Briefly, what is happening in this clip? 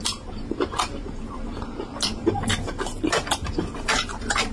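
Close-up chewing and lip-smacking as soft yam fufu with egusi soup is eaten: many short, wet mouth clicks at an irregular pace.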